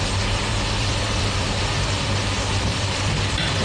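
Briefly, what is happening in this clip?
Pork pieces frying in a stainless steel pot over a gas burner: a steady sizzle with short sharp pops scattered through.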